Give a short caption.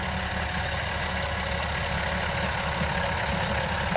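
Freightliner hi-rail dump truck's diesel engine idling steadily.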